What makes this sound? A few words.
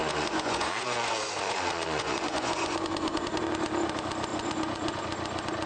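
motorcycle engine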